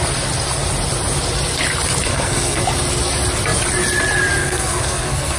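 Puffed dough rounds deep-frying in a wok of hot oil: steady sizzling and bubbling, with a few light clicks of the wooden spatula against the wok and dough.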